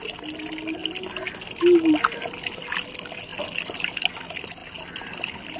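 Water splashing and trickling as a woman bathes, throwing handfuls of water over her face and body.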